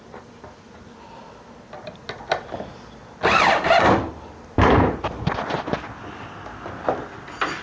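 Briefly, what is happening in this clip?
Wooden beehive bottom board being handled on a table saw top.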